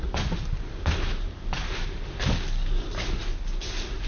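Footsteps on carpet laid over with protective sheeting, soft steps about one every three quarters of a second, with a low rumble from the phone being carried.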